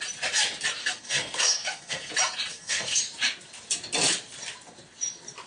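Corgi barking in short, excited yips, about two a second and irregular, with one louder bark about four seconds in.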